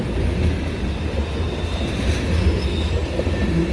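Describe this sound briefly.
Freight train horn, a multi-note chord, sounds three blasts.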